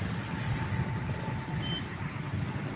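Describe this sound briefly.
Busy street traffic of motorcycles and cars: a steady mix of small engines running as riders wait at and roll across a railway level crossing.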